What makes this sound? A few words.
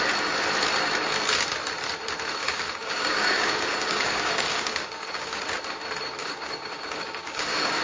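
splitting machine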